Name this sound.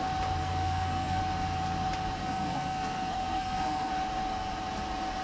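ground clamp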